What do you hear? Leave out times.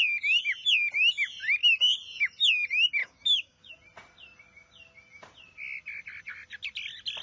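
Chinese hwamei (Garrulax canorus) singing a long, fast run of varied sliding whistled notes.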